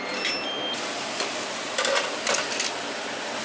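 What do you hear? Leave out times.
Scattered light clicks and knocks, a few sharper ones standing out, over a steady hiss.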